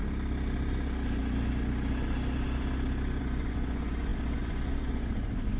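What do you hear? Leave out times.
BMW R1250 GS boxer-twin engine running steadily at low road speed, heard from the bike itself.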